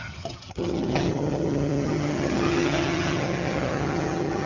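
Renault Clio hatchback's engine pulling away under acceleration. It comes in suddenly about half a second in and runs loud and steady.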